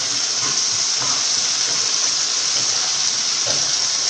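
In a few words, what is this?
frying food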